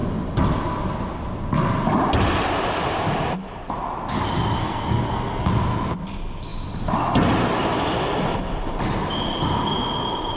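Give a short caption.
Racquetball ball being played: sharp echoing smacks as it is struck by the racquets and rebounds off the walls and floor of the enclosed court, many times over.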